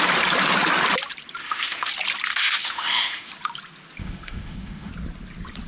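Heavy rain hissing, cut off after about a second, then a quieter creek with water trickling and small splashes as hands dip into it. Near the end a low rumble comes in.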